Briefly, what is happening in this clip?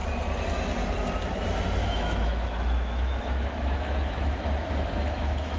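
Class 67 diesel locomotive, with its EMD two-stroke V12 engine, hauling a test train past at close range: the deep engine rumble and the wheels on the rails build up, with a whine rising in pitch, peak as the locomotive passes.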